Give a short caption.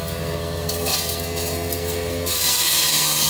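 Big Bear Power BBC-62 wood chipper's engine running steadily.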